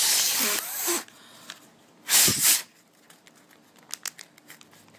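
A person blowing into the open hole of a folded origami paper balloon to inflate it: one long blow of about a second and a half, then a shorter double puff about two seconds later. A few faint ticks follow near the end.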